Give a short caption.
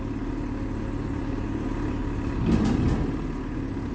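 Engine of a narrow-gauge petrol railcar running steadily as it moves off along the track.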